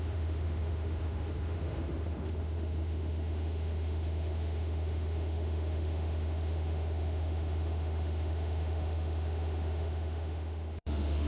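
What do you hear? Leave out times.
Piston engine and propeller of a single-engine light aircraft droning steadily, heard from inside the cabin.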